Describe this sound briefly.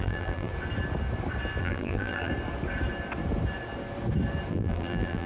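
Amtrak passenger train's Amfleet coaches rolling slowly along the rails, wheels rumbling and knocking, with faint high squeals coming and going.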